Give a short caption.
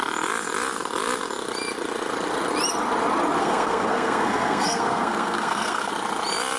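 Toyan FS-L200 two-cylinder four-stroke nitro engine in an RC crawler, running steadily under load as the truck drives.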